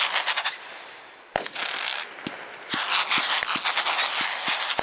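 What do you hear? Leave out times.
A 36-shot, 500-gram Oktoberfest fireworks cake firing one shot after another.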